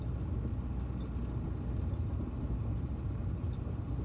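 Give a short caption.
Ford Cargo 712 light truck's diesel engine and tyre and road noise at a steady highway cruise, heard from inside the cab: an even, low drone that neither rises nor falls.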